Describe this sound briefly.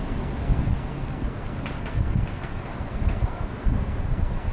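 A man's voice speaking over a steady low rumble.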